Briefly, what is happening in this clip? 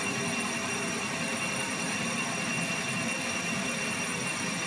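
Metal lathe taking a facing cut across a steel gear blank: the machine runs steadily with a constant whine while the tool shears chips off the face.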